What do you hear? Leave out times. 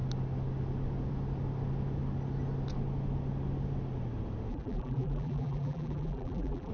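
Car cabin noise while driving at highway speed.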